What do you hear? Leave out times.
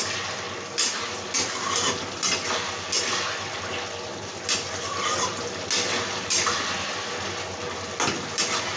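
Spatula stirring a simmering potato-and-parwal curry in an iron kadhai.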